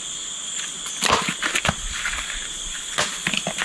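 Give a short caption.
An axe chopping firewood.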